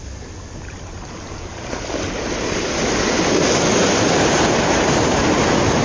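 Small waves washing and breaking in the shallows around the camera: a rush of surf that builds from about two seconds in and swells loudest near the end.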